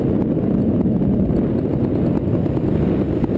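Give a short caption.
Paramotor engine running steadily in flight, a loud, even drone with no change in pitch.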